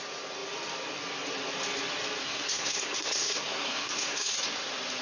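Threaded steel rods sliding and clinking through metal corner-clamp blocks as a square frame clamp is put together, with a few short metallic scrapes and clinks from about halfway through and another near the end.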